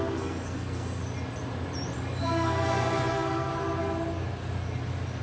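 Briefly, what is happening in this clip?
Caltrain EMD F40PH diesel locomotive No. 916 passing close by with its engine running, sounding its multi-chime horn.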